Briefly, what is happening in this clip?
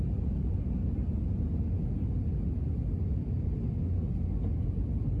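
Airbus A319 cabin noise heard from a window seat by the wing: a steady low rumble of the jet engines and air rushing past the fuselage as the airliner descends on approach.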